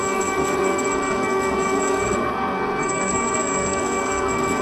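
Metal lathe running with a steady whine of several high tones while a parting-off tool cuts through a spinning aluminium bar.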